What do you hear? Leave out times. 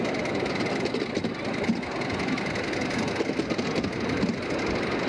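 5-inch gauge miniature steam locomotive and riding car running steadily along a raised track: a continuous rapid clatter of small wheels on the rails with the engine's running noise.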